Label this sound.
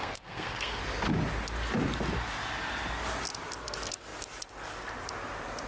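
knock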